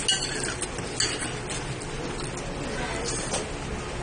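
Metal spoon clicking against a ceramic bowl during eating: a few sharp clinks in the first second or so, the loudest about a second in.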